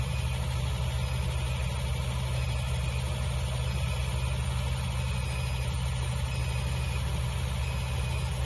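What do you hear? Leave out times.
A 275 kVA diesel generator set running at a steady speed: a loud, even engine drone that does not change.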